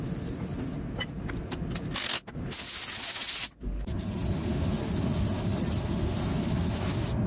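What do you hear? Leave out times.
Compressed-air spray gun spraying paint onto a Bosch diesel injector body.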